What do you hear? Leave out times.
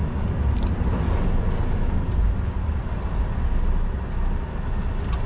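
Tatra Phoenix tipper truck's diesel engine running steadily under way, heard from the cab.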